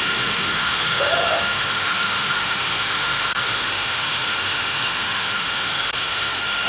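ATC CNC router running: the spindle's steady high whine over a constant rushing noise as the head moves across the board.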